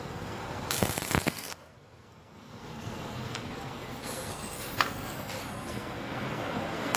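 Stick-welding arc crackling and hissing as a coated electrode welds thin square steel tube in short runs: the arc stops a little over one and a half seconds in and strikes up again about a second later.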